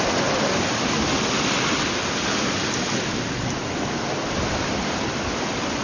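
Steady wash of sea waves, with wind buffeting the microphone.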